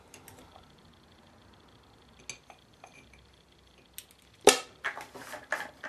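Clinks and clicks of metal pliers and a ceramic cup being handled at a mower carburetor: a few light ticks, one sharp click about four and a half seconds in, then a quick run of clinks near the end.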